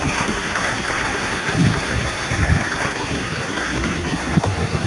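Steady rushing of water from a small garden pond cascade, with wind buffeting the phone's microphone in low gusts, strongest about two seconds in and near the end.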